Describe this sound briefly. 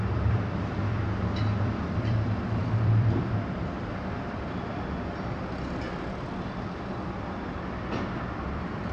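Heavy diesel machinery running steadily over a wash of site and traffic noise. Its low engine tones change a few times, with a few faint knocks of metal.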